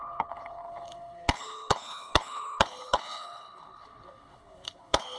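Revolver shots at steel targets: five quick shots, a pause of nearly two seconds, then four more. After each shot the steel plate rings, a sign that the shot hit.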